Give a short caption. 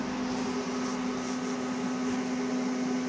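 Steady electrical hum over a fan-like rushing noise, from a running machine.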